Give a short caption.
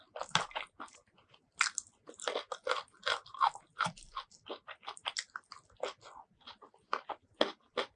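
Close-miked eating sounds: crisp crunching bites and wet chewing of raw vegetables eaten with rice and sambal, in an irregular stream of crackles and clicks.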